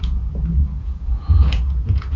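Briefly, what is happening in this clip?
A thin plastic bag crinkling as it is handled and slit open with a craft knife: scattered faint crackles and rustles, with a few sharper crackles.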